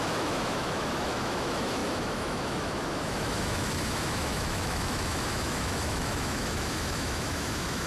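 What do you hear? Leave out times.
Turbine-powered RC jet in fast flight, heard through its onboard camera: a loud, steady rush of turbine and airflow noise.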